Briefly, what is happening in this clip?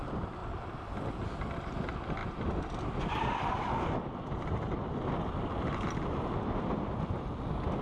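Steady rushing wind on the microphone mixed with the rolling rumble of BMX bike tyres on an asphalt path at speed.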